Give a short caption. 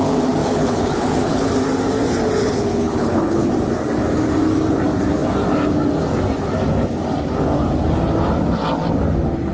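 A field of winged 305 sprint cars racing on a dirt oval, their 305-cubic-inch V8 engines running hard together.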